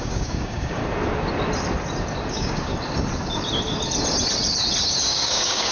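Go-kart driven hard through a bend on a polished concrete indoor track: the kart running at speed with its tyres squealing, the high squeal loudest over the last couple of seconds.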